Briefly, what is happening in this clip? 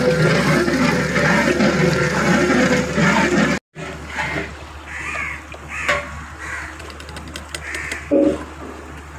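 Masala simmering and bubbling in a large aluminium cooking pot while it is stirred with a long metal ladle, with crows cawing a few times.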